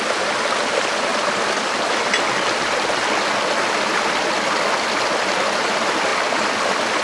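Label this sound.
stream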